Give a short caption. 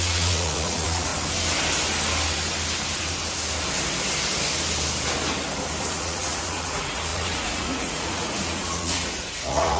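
Water spraying from a hose onto a wooden, glass-paned door: a steady hiss of spray with a low hum underneath.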